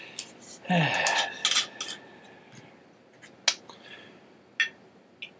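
A glass gin bottle being handled and its screw cap twisted off, with glassware set down: a scatter of sharp clicks and short scrapes.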